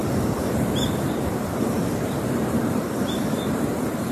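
A few short, high bird chirps, one about a second in and two close together past the three-second mark, over a faint steady low rumble.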